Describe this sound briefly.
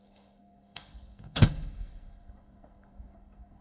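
A handful of sharp clicks and knocks over a steady low hum.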